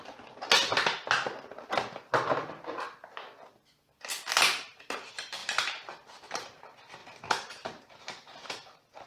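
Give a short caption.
Scissors cutting open a clear plastic blister pack, the stiff plastic crackling and snapping over and over as it is cut and handled.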